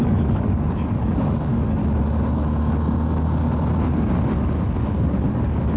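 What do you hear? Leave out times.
BMW R 1250 GS boxer-twin engine heard from on board at road speed, under steady wind noise. The engine note climbs in pitch several times as the bike accelerates.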